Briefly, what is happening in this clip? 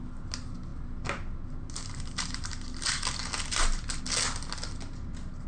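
Foil hockey-card pack wrappers being torn open and crumpled by hand: irregular crinkling and short ripping sounds.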